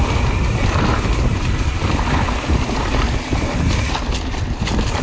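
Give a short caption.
Wind buffeting the microphone of a camera on a mountain bike riding fast along a cross-country dirt trail, a steady rumble with tyre and trail clatter underneath.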